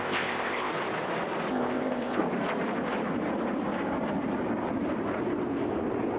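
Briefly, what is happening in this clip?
BAE Hawk T1 jets in flight, their Adour turbofan engines giving a loud, steady roar. A high whine rises just as it begins.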